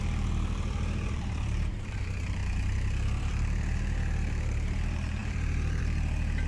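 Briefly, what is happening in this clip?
Tractor engine sound droning steadily at a low pitch.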